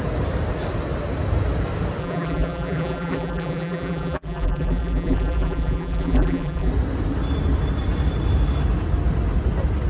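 Passenger train pulling out of a station, heard at an open coach doorway: a steady rumble of wheels and running gear with a thin high whine over it. The sound cuts out for an instant about four seconds in.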